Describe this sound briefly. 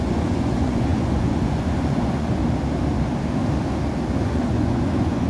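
Ocean surf breaking and churning over rocks.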